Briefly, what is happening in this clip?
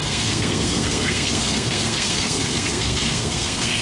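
Heavy rain falling steadily, with drops splashing off a nearby roof edge. Thunder rumbles several times through it.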